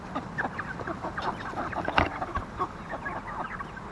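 A small flock of backyard chickens clucking, many short overlapping calls as they move along together. A single sharp knock about two seconds in is the loudest sound.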